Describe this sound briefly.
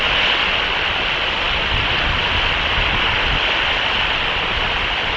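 Steady hiss of surf below a sea-cliff nest, with wind rumbling on the microphone at times during the first two-thirds.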